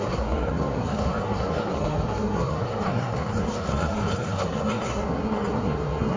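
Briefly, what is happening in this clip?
Teeth being brushed with a manual toothbrush: steady scrubbing strokes, over a low steady hum.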